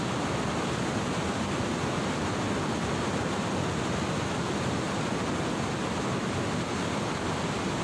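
Steady rushing of fast, turbulent floodwater below a river weir, churning along a concrete channel bank.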